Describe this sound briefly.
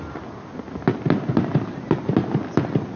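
Aerial firework shells bursting about a kilometre away.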